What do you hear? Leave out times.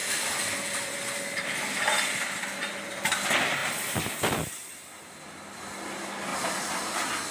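Coil-feeding welded wire mesh machine running.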